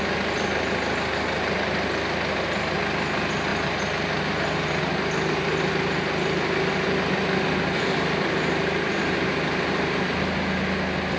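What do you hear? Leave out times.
Forklift engine running steadily while the forklift brings the limb-riser arch over.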